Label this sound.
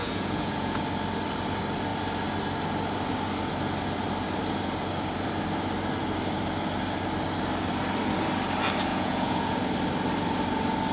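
air compressor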